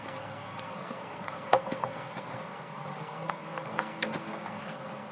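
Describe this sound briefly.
Irregular small clicks and taps of hand tools and parts on a OnePlus 8 smartphone being repaired, with a couple of brief scraping sounds, over a steady faint hum.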